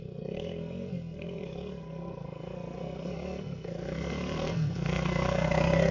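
KTM 450 EXC dirt bike's single-cylinder four-stroke engine revving hard under load, its rear wheel spinning in loose dirt. It grows louder over the last couple of seconds as the bike comes close.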